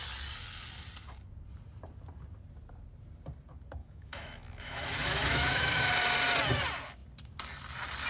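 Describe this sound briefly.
Electric drill enlarging pilot holes into two small bypass holes in a 160-degree Ford flathead thermostat.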